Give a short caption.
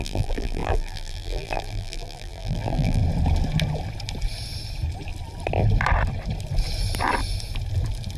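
Muffled underwater sound: a low sloshing rumble with scattered sharp clicks and a few short bubbling gurgles.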